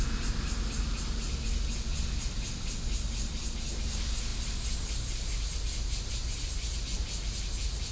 Baolin Rd., Linkou Dist., New Taipei City - Cicadas sound
Inside the temple, Bird calls, Cicadas cry, Traffic Sound
Sony PCM D50+soundmam okm